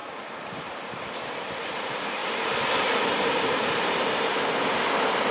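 Sea surf washing in over shore rocks, a steady rushing that builds over the first few seconds and then holds.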